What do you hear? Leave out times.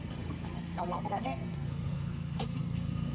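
A motor vehicle's engine running steadily, a low drone.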